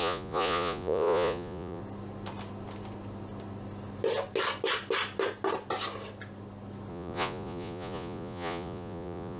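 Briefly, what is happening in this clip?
A spoon scraping and knocking against the mixing bowl and metal cake tins as thick cake batter is scooped out and spooned into the tins. It comes in irregular clusters.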